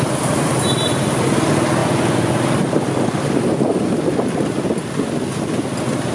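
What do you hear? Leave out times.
Busy street traffic of motorbikes, scooters and cars, heard from within the moving traffic: a steady, loud din of engines and tyres.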